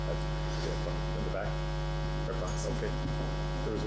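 Steady electrical mains hum in the microphone and sound-system audio, with a few faint, brief snatches of distant voices.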